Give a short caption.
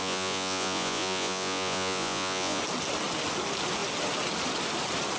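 Steady rain noise, an even hiss with no breaks or changes in level.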